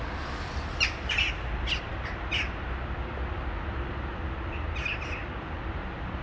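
A crow cawing: about four short harsh calls in quick succession a second or so in, then another short burst of calls about four and a half seconds in, over a steady low rumble.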